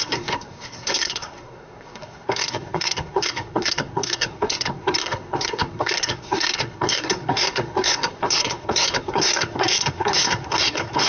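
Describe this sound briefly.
Ratcheting combination wrench clicking as it is swung back and forth on a suspension nut.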